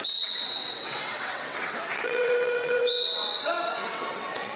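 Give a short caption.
Basketball game sounds in a gym: the ball bouncing on the court, sneaker squeaks and players' and spectators' voices.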